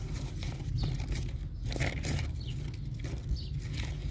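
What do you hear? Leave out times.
A horse biting and pulling at a hand-held guava branch: leaves rustling and tearing.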